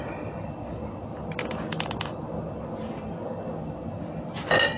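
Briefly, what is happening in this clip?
Metal kitchenware clinking.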